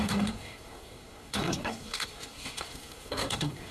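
A small 12-volt water pump humming with water running through the tap, cutting off about half a second in as the mixer is shut off. Then a few light clicks and knocks of a hose fitting being handled.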